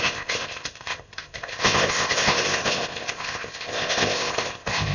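Clear plastic bag rustling and crinkling as it is handled, in three spells with short pauses about a second and about three and a half seconds in.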